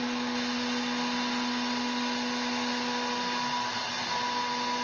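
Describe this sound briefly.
CNC router spindle running at speed while it mills into a wooden board.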